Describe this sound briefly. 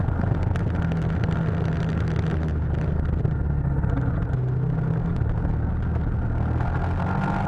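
ATV (quad) engine running under way on a snowy trail, heard from the machine carrying the camera.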